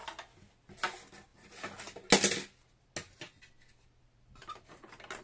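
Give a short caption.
Hard plastic housing panels of a Canon PIXMA MP-series inkjet printer knocking and clattering as they are handled and pulled off the printer. A string of sharp knocks.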